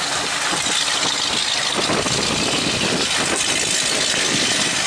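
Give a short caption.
Robinson R22 Beta light helicopter in flight, its four-cylinder piston engine and two-blade rotor running steadily.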